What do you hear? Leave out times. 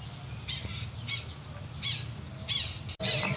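Outdoor insect chorus: a steady high trill, like crickets.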